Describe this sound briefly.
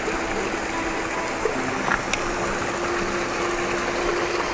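Shallow mountain stream running and trickling over rocks and stones in a steady, even rush of water.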